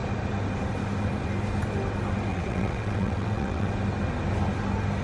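Steady low hum of kitchen machinery, with a faint steady whine above it.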